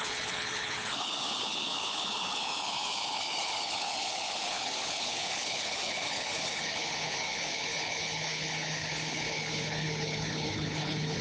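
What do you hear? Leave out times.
Su-35S fighter jet engines running on the ground: a loud, steady jet roar with a high turbine whine, in several spliced clips whose tone changes abruptly.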